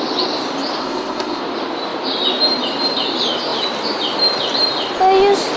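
Birds singing in the open: a run of short, quick chirps, each sweeping downward, over a steady background hiss. Near the end a voice comes in with a few short held notes.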